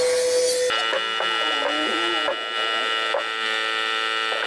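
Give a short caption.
Table saw running and cutting wood boards, a steady whine under the noise of the cut.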